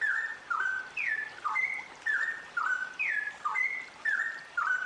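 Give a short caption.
Female straw-headed bulbul (cucak rowo) singing a long, unbroken run of quick, short sliding notes.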